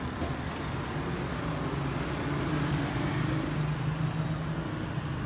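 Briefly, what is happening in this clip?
Busy street traffic: motor vehicle engines running and passing close by in a steady, loud din.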